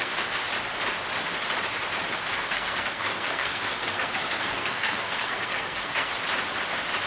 青蛙ㄚ 婆的家, Puli Township - Rainy Day
Rainy Day, Early morning, Frogs sound, at the Hostel, Sound of insects
Zoom H2n MS+XY
Nantou County, Puli Township, 桃米巷11-3號